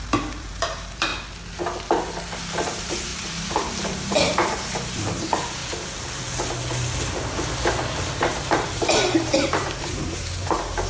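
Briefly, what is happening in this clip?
A utensil stirring and scraping in a pan of frying masala with tomato added, with irregular sharp clicks as it strikes the pan over a steady sizzle.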